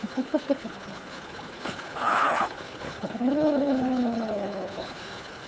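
A kitten threatening an older cat: a few short low sounds, then a short hiss, then one long low growling yowl that rises in pitch and falls away.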